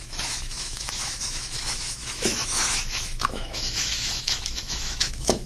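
Foam packing wrap and plastic rustling and crinkling without a break as hands unwrap a stack of trading card packs, with many small crackles.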